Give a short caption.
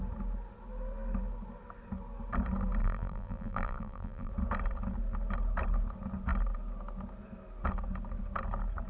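Wind buffeting the microphone of a kite-borne camera: a steady low rumble.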